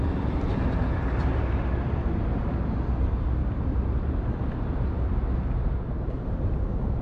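Steady rumble of city street traffic, an unbroken low noise with no single vehicle standing out.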